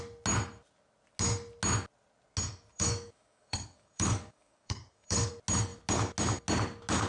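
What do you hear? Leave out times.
Hammer strikes with a short ringing tone after each, about thirty-five blows in all. They come in runs: a quick run of six, a pause.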